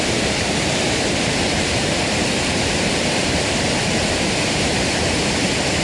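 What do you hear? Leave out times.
Mountain stream water rushing over rocks: a steady, even rush of moving water with no break.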